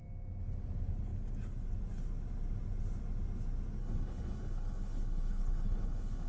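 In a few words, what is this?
car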